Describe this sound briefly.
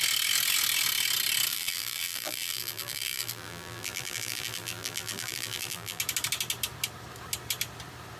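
Boat trailer's hand winch being cranked.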